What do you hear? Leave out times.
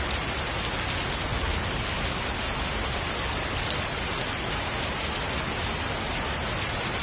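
Steady rain falling: an even hiss flecked with many small ticks of drops, unchanging throughout.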